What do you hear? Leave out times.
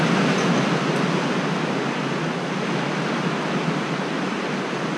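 Sea surf washing against the rocks at the foot of a coastal cliff: a steady rushing noise that slowly swells and eases.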